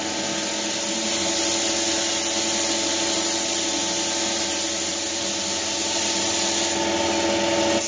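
Steady hiss of compressed air, as from a paint spray gun laying down primer, over a steady motor hum. The top of the hiss drops out for about a second near the end.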